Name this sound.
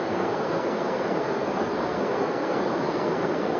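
stream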